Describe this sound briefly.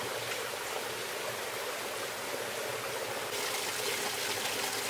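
Water from a bamboo pipe splashing onto rocks.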